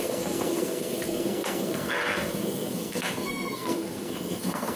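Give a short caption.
Ragdoll kittens playing: scattered taps, clicks and knocks of paws and small toys on tile and on plastic ring toys, with a few short kitten meows.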